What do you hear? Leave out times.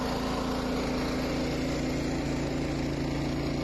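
A PE100 portable scuba air compressor running steadily on its small petrol engine, the engine's running mixed with the compressor's pumping.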